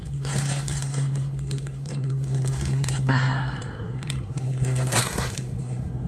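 Soft, irregular rustling and crinkling of fingers handling a small Santa ornament with a fluffy cotton beard and felt hat, over a steady low hum.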